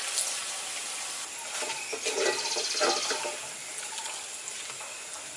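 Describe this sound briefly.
Breadfruit slices deep-frying in hot coconut oil in a wok, a steady sizzle, with scattered light clicks and knocks as the fried slices are handled.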